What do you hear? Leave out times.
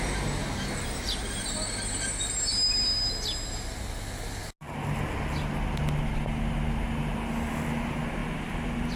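Class 150 diesel multiple unit approaching over the points.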